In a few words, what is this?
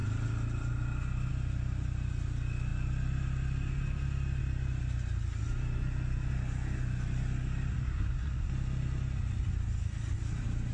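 ATV engine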